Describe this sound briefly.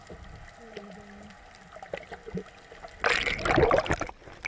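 Water heard through a submerged camera: muffled sloshing and gurgling with low surges and a faint steady hum.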